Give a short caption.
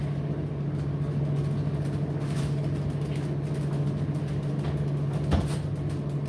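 Indesit IDC8T3 condenser tumble dryer running: a steady hum from the motor and turning drum.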